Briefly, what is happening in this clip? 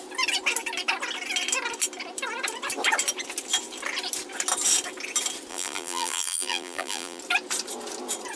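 Irregular metallic clicks and clinks from a car jack and ratcheting jack stand as a vehicle is raised, over a steady low hum.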